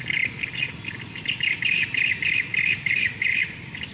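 Countryside ambience: a high chirping call repeated rhythmically, about three to four times a second, loudest in the middle, over a low steady background noise.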